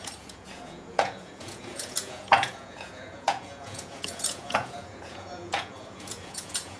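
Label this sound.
kitchen utensils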